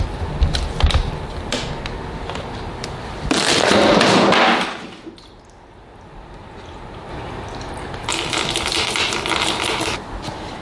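Water being dumped through a 3D-printed plastic toilet for a final flush: clicks and knocks of the plastic parts being handled, a loud rush of water about three seconds in, then water splashing out of the flush spout onto the plastic near the end.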